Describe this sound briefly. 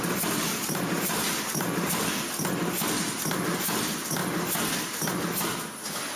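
Strip-fed mechanical stamping press cycling continuously.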